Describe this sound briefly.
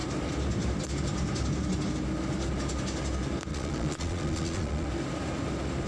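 Vehicle engine running steadily under load with a low drone, while the body jolts over a rough dirt track with repeated rattles and knocks.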